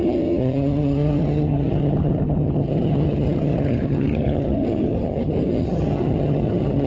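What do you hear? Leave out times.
Motocross bike engine revving hard and backing off again and again as the rider works the throttle and gears round the track. Heard from on board the bike, it sounds muffled.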